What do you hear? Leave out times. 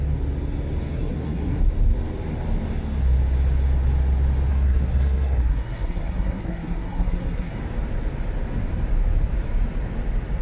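A car driving through city traffic: a steady low engine and road rumble that swells and eases as it moves.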